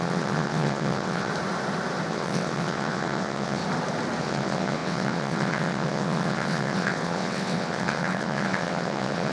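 OO gauge model freight trains running on the layout: a steady electric motor hum with the wheels rattling along the track, and small clicks in the second half.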